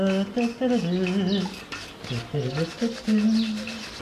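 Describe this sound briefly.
Brass wire brush scrubbing rust off a bicycle sprocket, a scratchy rubbing that goes on throughout.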